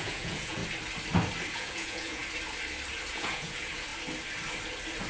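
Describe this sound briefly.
Water splashing and sloshing in a washing machine's plastic tub as it is scrubbed out by hand, with a few sharp knocks against the tub.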